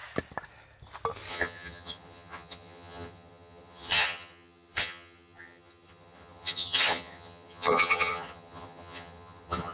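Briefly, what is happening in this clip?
Small axe chopping and splitting firewood on a wooden chopping block: several sharp chops into the wood.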